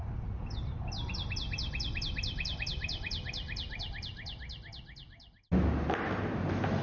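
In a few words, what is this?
bird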